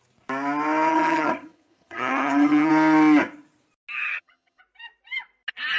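Two long cow moos, one after the other, each lasting about a second and falling in pitch at the end, followed by a few short, fainter high-pitched calls.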